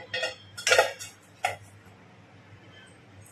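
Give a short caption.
Metal spoon clinking and scraping against the inside of a stainless steel pot while stirring jaggery melting into a syrup, in irregular bursts of sharp clinks.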